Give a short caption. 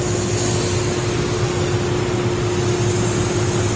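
600 W CO2 laser die-board cutter running while it cuts through thick plywood: a steady rushing roar with a steady hum underneath.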